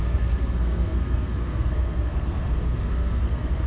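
Steady low rumble of an NJ Transit multilevel rail coach running at speed, heard from inside the passenger cabin.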